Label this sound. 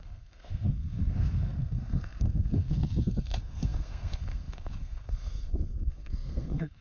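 footsteps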